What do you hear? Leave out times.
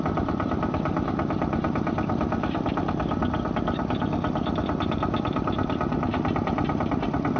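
Two-wheel walking tractor's single-cylinder diesel engine running steadily as the tractor pulls through a flooded rice field, a fast, even knocking beat with some light metallic clatter over it.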